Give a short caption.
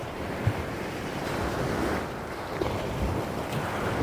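Small Baltic Sea waves breaking and washing up over a pebble beach.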